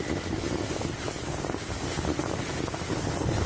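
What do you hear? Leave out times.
Rushing, scraping noise of a sled sliding fast down a snow slope, with heavy wind buffeting the microphone.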